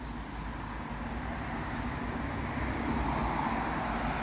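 Steady road-traffic noise that grows louder, as of a vehicle approaching, swelling most in the last second or two.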